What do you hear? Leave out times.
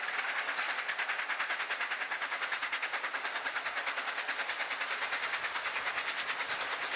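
Steam locomotives working upgrade, their exhaust beating in a fast, steady rhythm.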